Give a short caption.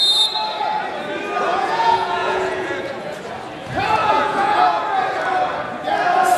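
Spectator voices and chatter echoing in a school gym during a wrestling bout.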